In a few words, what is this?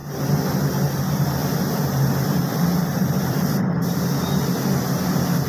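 machine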